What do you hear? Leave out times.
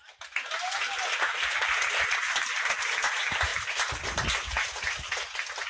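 Audience applauding: a few scattered claps.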